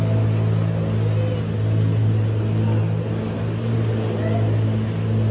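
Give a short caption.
Jet ski engine running steadily at an even pitch, with its jet churning the water.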